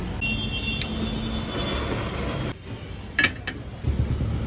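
Steady low rumble of street traffic around a roadside food stall, with a few light clicks and knocks. The background changes abruptly about three seconds in and again about a second later.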